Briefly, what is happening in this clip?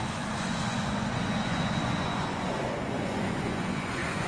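Airliner jet engines at taxi power: a steady rushing hiss with thin whining tones as an Airbus A330-300 taxis past. Later a Boeing 737-800 taxis by, and the engine sound changes to a lower hum under the hiss.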